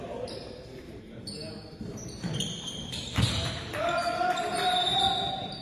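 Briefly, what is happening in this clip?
Basketball being dribbled on an indoor court, many short bounces and thuds, mixed with voices of players and spectators, all echoing in the gym.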